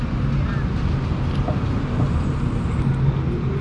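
Steady low hum and rumble of outdoor background noise, with no distinct event standing out.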